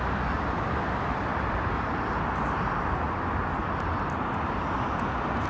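Steady outdoor background noise, a low rumble and hiss with no distinct events.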